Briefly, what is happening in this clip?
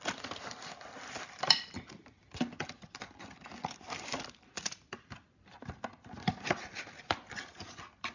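Unboxing: a cardboard box is handled and a model airliner in a plastic sleeve slides out, with crinkling and rustling of the plastic wrap and cardboard. It comes in irregular bursts, with a few sharp knocks.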